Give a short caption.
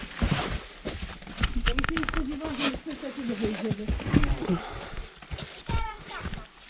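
Footsteps on a forest path covered in dry leaves, in many short irregular steps, with people's voices talking at times.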